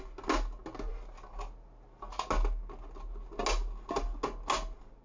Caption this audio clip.
Sound effects > Objects / House appliances
OBJCont-Blue Snowball Microphone, CU Lunchbox, Metal, Open, Close Nicholas Judy TDC
A metal lunchbox opening and closing.
open, Blue-Snowball, close, metal, lunchbox, Blue-brand, foley